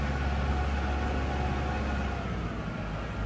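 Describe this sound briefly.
Kubota L5018 tractor's diesel engine running steadily as the tractor drives slowly with a rotary tiller mounted.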